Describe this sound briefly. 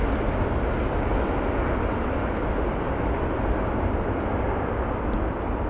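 Airbus A380-861 climbing out after takeoff, its four Engine Alliance GP7200 turbofans at takeoff thrust: a deep, steady rumble that slowly fades as the airliner pulls away.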